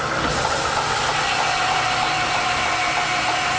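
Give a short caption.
CNC beam drill spindle running a 13/16-inch Ocean Penetrator drill bit through 3/8-inch structural steel: a loud, steady drilling noise with a held tone.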